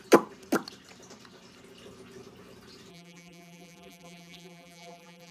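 Two quick, loud suction pops from a lip gloss wand being worked in and out of its tube, each dropping in pitch like a drip. They come less than half a second apart, near the start.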